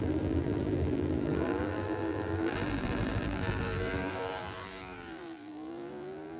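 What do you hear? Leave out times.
Honda RC213V MotoGP bike's V4 engine catching and being revved up and down. After a cut, it is held at high steady revs for a practice start.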